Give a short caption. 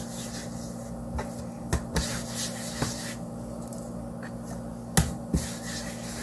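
A hand rubbing vegetable shortening over a bamboo cutting board, with about seven light taps and pats of the palm on the wood.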